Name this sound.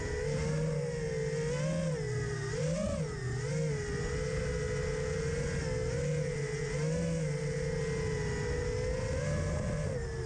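FPV drone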